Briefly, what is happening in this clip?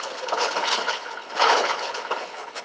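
Bouncing and landing on a backyard trampoline, the mat thudding and its metal springs and frame rattling.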